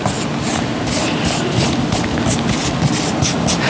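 Marker pen writing on a paper flip chart: a run of short, faint scratching strokes as letters and lines are drawn.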